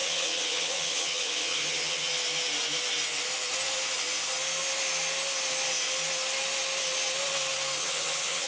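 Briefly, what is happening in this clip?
Electric angle grinder running with an abrasive disc against the metal housing of an old drill: a steady motor whine under a grinding hiss.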